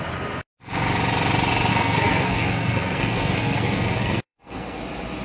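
Engine and traffic noise of a busy street, steady and without speech. It comes in three short edited pieces separated by two brief dead silences, and the middle piece, from about a half to four seconds in, is the loudest.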